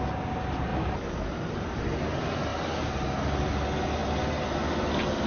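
Steady outdoor street ambience: a continuous low rumble of road traffic.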